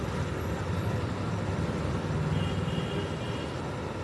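Steady low rumble of road traffic passing on the street, with a faint high tone briefly about halfway through.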